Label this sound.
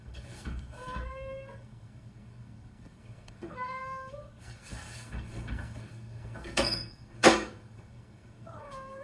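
cat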